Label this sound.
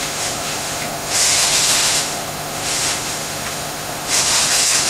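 squeeze bottle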